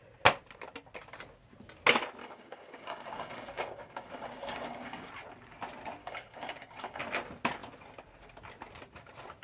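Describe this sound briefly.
Irregular clicks, knocks and rattles of a hard plastic Bruder John Deere 7930 toy tractor being handled, its parts moved and set down.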